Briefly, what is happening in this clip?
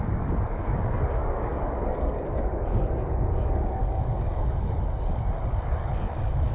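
Steady wind rush over the camera microphone, mixed with the tyres of a gravel bike rolling over a dirt trail at about 20 km/h, with a few light clicks from bumps.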